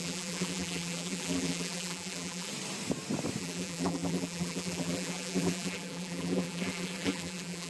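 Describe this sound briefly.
Robotic MIG welding arc on a steel exhaust pipe.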